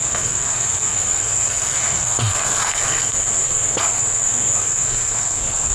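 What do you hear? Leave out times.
Insects droning steadily at one high pitch, with a few soft clicks and knocks scattered through.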